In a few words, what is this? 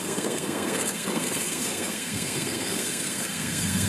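combine harvester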